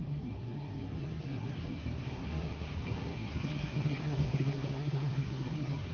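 Low rumble of a vehicle passing, swelling in the middle and fading near the end.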